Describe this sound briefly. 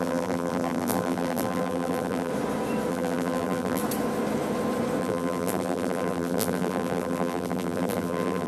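A freight train's cars rolling slowly past, a covered hopper and rack cars loaded with stick rail: a steady rumble of wheels on rail with scattered sharp clicks.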